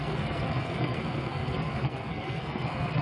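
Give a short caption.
Steady wind rush and tyre-on-road hum from a road bicycle riding at about 24 mph, wind buffeting the bike-mounted camera's microphone.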